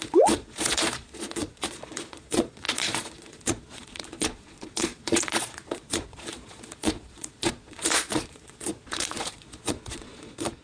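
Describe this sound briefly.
Thick, creamy slime speckled with small coloured bits being squished, pressed and stretched by hand: a steady run of sticky crackles, pops and tearing sounds.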